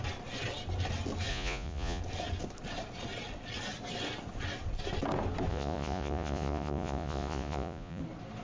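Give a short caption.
Utensils repeatedly scraping and knocking while stirring and spreading thick scrapple mush: a ladle working in a cast-iron kettle, and a utensil scraping inside a plastic tub.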